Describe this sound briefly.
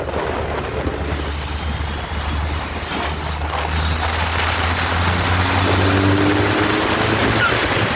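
Ariel Atom 4 at highway speed: the drone of its turbocharged Honda 2.0-litre four-cylinder under heavy wind rush over the open cockpit.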